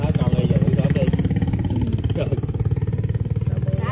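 A motorcycle engine running steadily with a rapid, even beat. Faint voices can be heard behind it.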